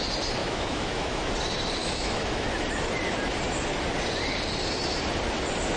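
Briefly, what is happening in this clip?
Forest ambience: a steady background hiss.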